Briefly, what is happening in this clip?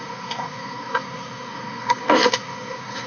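Hands handling and prying open a trading card box: a few sharp clicks and knocks.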